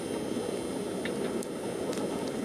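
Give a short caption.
Electric blower forcing air into the forge fire.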